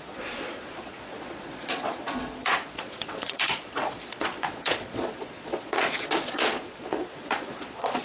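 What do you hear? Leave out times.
Kittens playing with a wand toy on a hardwood floor: irregular clatters and sharp knocks as the toy and their paws strike the floor.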